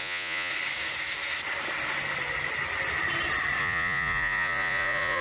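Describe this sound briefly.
Angle grinder's abrasive disc grinding down a small steel bearing ball held against it, to make the ball small enough to seat in the drill spindle.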